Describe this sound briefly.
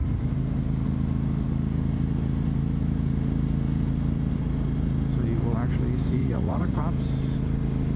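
Honda RC51's 1000 cc V-twin engine running at a steady cruise, without revving up or down, heard from a helmet-mounted camera.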